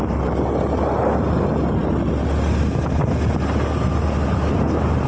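Honda Activa scooter's single-cylinder four-stroke engine running steadily while riding, with wind noise on the microphone.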